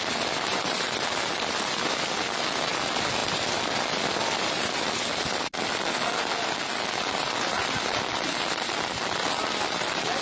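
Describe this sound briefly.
Steady rain falling, a continuous hiss.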